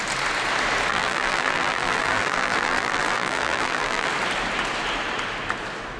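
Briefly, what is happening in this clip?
Audience applauding.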